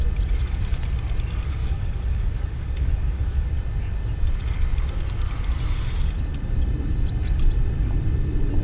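Spinning reel on a feeder rod cranked in two short spells, each a high whirr lasting under two seconds, as a hooked fish is reeled in. A steady low rumble runs underneath.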